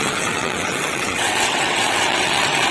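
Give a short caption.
Diesel tractor engine running steadily for a long stretch.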